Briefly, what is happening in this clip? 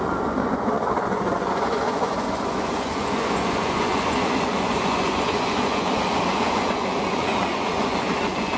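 ALCo diesel locomotive passing.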